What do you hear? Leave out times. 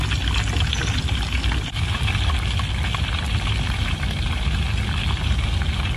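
Whole fish deep-frying in a wok of hot oil: a steady crackling sizzle over a low rumble.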